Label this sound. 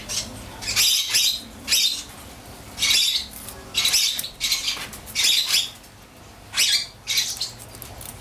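crow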